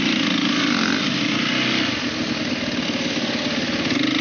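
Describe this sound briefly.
A Yamaha WR450F single-cylinder four-stroke dirt bike heard from the rider's seat while being ridden along a trail. The engine revs rise and fall with the throttle and gear changes throughout.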